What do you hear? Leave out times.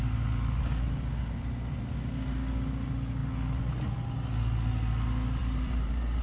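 Sany excavator's diesel engine running steadily under working load.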